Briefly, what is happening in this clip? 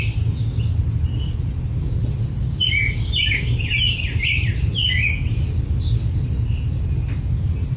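Songbirds singing.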